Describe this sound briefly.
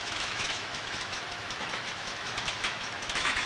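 Linotype typesetting machine running.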